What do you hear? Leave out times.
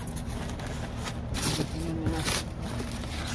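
Styrofoam packaging and plastic wrap being handled, rustling and scraping in irregular bursts.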